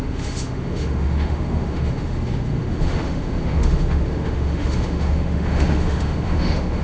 Postauto Nunningen, Kanton Solothurn - Postauto Nunningen
Ankunft Postauto in Nunningen, kleines Dorf im Kanton Solothurn, Sonntags hat die Bäckerei offen, ansonsten nur Kirchgänger.innen und Wander.innen
Nunningen, Schweiz, 12 June 2011